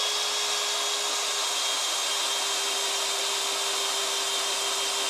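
A Bosch 12-volt cordless drill running at its slow speed setting, drilling a 5 mm hole in an oiled steel block. It gives a steady motor whine with a thin high tone above it, under the hiss of the bit cutting.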